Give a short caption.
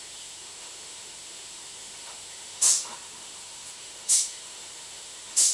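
Steady hum of a can palletiser.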